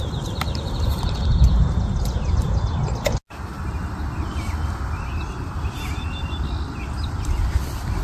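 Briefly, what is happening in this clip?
Outdoor wind buffeting the microphone with an irregular low rumble, while small birds trill and chirp in the background.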